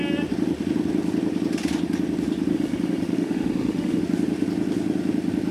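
KTM LC8 V-twin engine of a 4WD off-road go-kart running steadily, without revving.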